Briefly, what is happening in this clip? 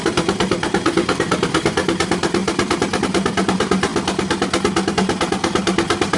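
Baker 23-90 Uniflow steam traction engine working hard under full load on a Prony brake, its exhaust beating in a fast, perfectly even rhythm, with a steady low hum running beneath.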